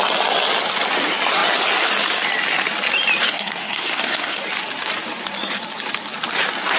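Woodland ambience: a steady rustling, crackling hiss with many small ticks, swelling about a second in, and faint bird calls.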